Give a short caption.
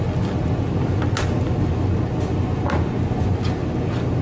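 Kitchen knife and hands on a plastic cutting board while tomatoes are diced and the pieces gathered up: scattered sharp clicks and taps, four of them standing out, over a steady low hum.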